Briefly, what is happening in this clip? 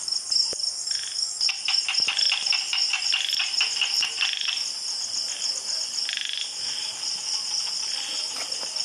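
Tropical jungle night chorus: crickets and other insects trilling steadily at a high pitch, with a rapid pulsing chirp beneath.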